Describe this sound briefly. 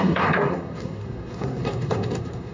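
Steel spring plate being worked by hand on the splined end of a VW Karmann Ghia rear torsion bar.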